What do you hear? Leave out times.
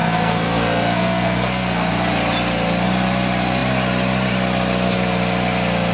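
Off-road Jeep's engine running at steady, slightly wavering revs as it drives over a dirt track, heard from inside the cabin.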